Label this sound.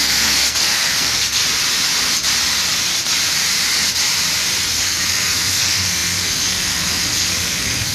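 spray gun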